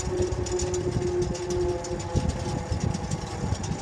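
Fan of a TFE731-40 turbofan turning slowly, its blades making a rapid, continuous metallic clatter over a steady hum. The blades sit loosely in their fir-tree root slots, slide in and out under gravity as the fan turns, and knock against each other: normal by design, not a fault.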